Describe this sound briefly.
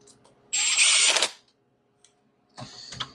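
Milwaukee 18V 1/4-inch hex impact driver tightening bolts in three short bursts, with a high whine over the hammering.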